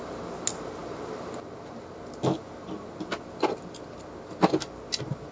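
Scattered light clicks and taps of small plastic and metal parts being handled and pried with a thin metal tool while a CD-ROM drive's laser pickup is taken apart. They come irregularly, roughly a dozen sharp ticks, about five of them louder.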